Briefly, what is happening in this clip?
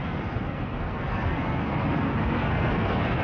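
Steady rushing of sea waves and wind, with no distinct events, swelling gradually louder.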